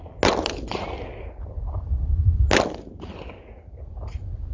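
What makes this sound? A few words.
handgun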